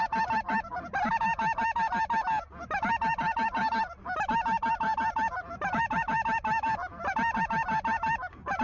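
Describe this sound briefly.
Dense chorus of geese honking, high-pitched and continuous.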